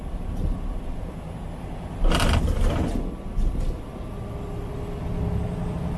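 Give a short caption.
Steady engine and road rumble inside a semi-truck cab on the highway.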